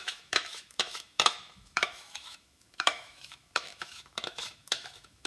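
Metal spoon knocking and scraping against a blender jar and the rim of a stainless steel pot while thick puréed asparagus and garlic is worked out of the jar. Irregular sharp clicks and taps, a couple a second.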